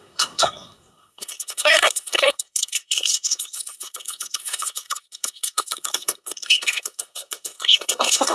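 Ratchet wrench clicking in a fast, sped-up train as it turns a spark plug out of the engine. Short high-pitched squeaky chirps come through about one and a half seconds in and again near the end.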